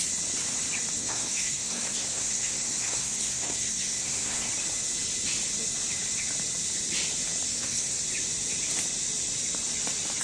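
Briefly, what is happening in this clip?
Steady, high-pitched drone of forest insects.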